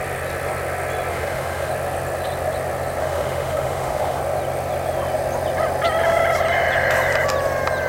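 Chickens calling, with a hen clucking to her well-grown chicks. A louder held call stands out for about a second and a half, starting about six seconds in.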